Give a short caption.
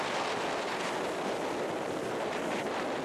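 Rough surf breaking and washing up a sandy beach, with strong wind blowing over the microphone: a steady, loud rush that swells gently as each wave breaks.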